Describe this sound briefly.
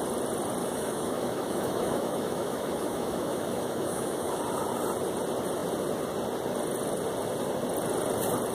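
Steady background hiss of room noise.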